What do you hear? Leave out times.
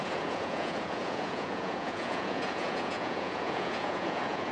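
Freight cars rolling past close by: a steady rumble of steel wheels on rail with clicks over the rail joints.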